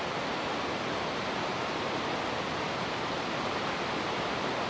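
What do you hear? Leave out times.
Shomyo Falls, a 350 m waterfall, and the rocky stream below it: a steady, unbroken rush of falling and running water.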